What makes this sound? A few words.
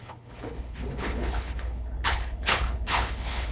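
plastic packaging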